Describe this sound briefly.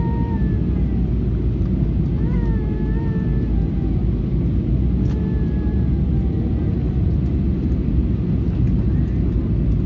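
Airliner cabin noise during descent: a steady, low drone of engines and airflow heard from a window seat, with faint passenger voices now and then.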